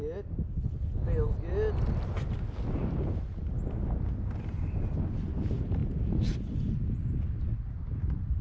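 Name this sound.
wind noise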